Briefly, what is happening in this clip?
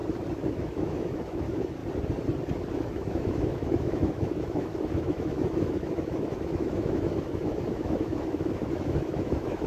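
Wind tunnel running: a steady rush of air, growing slightly louder as the airspeed is turned up.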